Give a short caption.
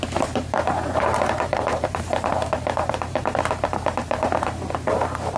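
Long fingernails tapping and scratching on a plastic-wrapped cardboard tea box: a quick run of crisp clicks and crinkling.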